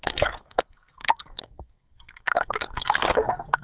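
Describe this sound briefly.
Water splashing and gurgling in irregular bursts.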